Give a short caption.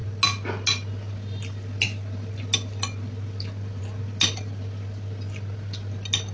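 Steel spoon clinking against ceramic serving bowl and plate while curry is ladled out: about eight sharp, irregular clinks.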